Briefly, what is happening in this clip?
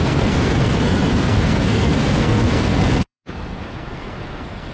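Small waterfall pouring over boulders into a pool: a steady, loud rush of water.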